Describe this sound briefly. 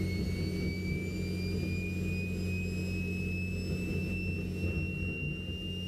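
Homemade centrifugal-compressor turbojet engine running on gas, its rotor whine climbing slowly and steadily in pitch as it spools up.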